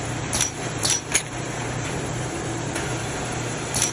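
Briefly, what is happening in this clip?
Automatic powder filling line running with a steady machine hum.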